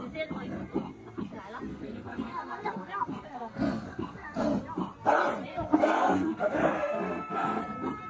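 A lion cub and a tiger cub play-fighting, growling and snarling at each other, mixed with people's voices.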